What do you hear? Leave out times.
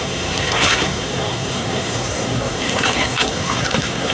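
A long-handled digging tool working wet mud and shallow paddy water: a few scattered knocks and wet strikes.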